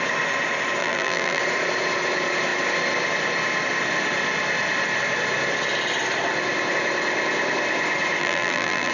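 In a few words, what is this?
milling machine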